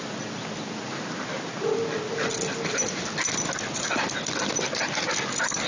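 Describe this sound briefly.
A dog's short, noisy huffs and breaths as it plays with a rooster.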